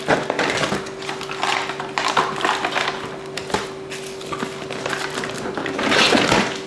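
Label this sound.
foil pouches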